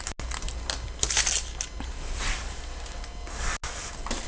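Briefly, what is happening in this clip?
Small plastic bags of diamond painting drills crinkling and rustling in irregular bursts as they are pushed up and packed into a plastic storage tray.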